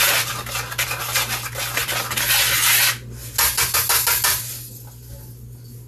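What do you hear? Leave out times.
Kitchen utensil scraping through a bowl of dry seasoned flour.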